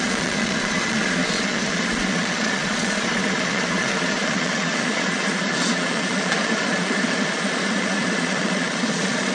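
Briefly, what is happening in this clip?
Eggs and scallops frying in a wok, a steady hiss under a constant hum.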